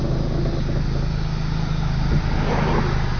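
Car engine and road noise heard from inside the cabin while driving, a steady low drone. A short, steady pitched beep sounds near the end.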